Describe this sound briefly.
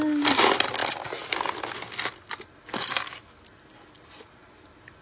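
Small metal jewelry pieces clinking and rattling against each other and scraping on the bottom of a cardboard box as a hand rummages through them.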